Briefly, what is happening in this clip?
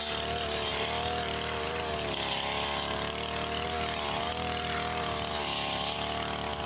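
Backpack brush cutter's small petrol engine running at high speed while cutting long grass, its pitch wavering up and down as the load changes.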